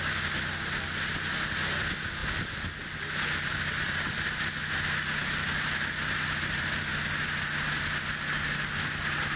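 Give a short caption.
A riverboat's engine runs steadily under way, mixed with a rush of wind and water.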